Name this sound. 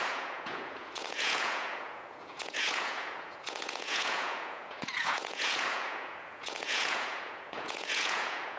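submachine gun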